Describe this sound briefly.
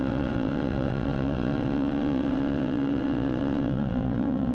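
Onboard sound of a Tatuus Formula Master single-seater's 2.0-litre four-cylinder racing engine running hard at high revs, its pitch held fairly steady and stepping briefly several times as the driver shifts gears.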